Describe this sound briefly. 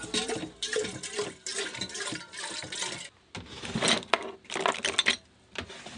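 Water running from a galley tap into a kettle.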